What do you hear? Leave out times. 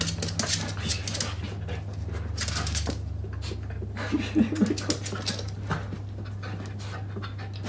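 Pembroke Welsh corgi puppy scuffling and sniffing at a whole watermelon.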